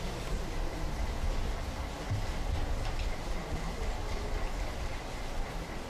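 Low, steady rumbling noise, with a few faint clicks.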